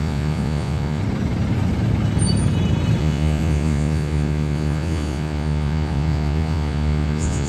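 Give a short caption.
Steady low rumble of a jeepney's engine running close by, mixed with street traffic, with voices in the background.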